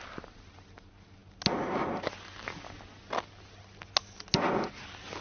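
Footsteps crunching on sandy ground and a few sharp clicks and crackles while a small Dumbum F2 friction-head firecracker burns on the ground, then its sharp bang right at the very end.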